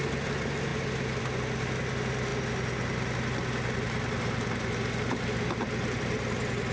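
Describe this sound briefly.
Off-road 4x4 engine running steadily.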